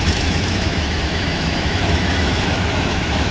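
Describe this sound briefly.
Container wagons of a braking freight train rolling past, a steady rush of wheel and brake noise on the rails.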